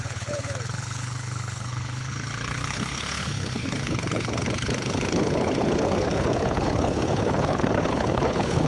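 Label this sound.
motorcycle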